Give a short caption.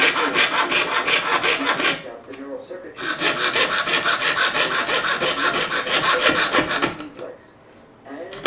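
Jeweler's saw with a fine blade cutting a thin strip of wood by hand, in quick, even back-and-forth strokes.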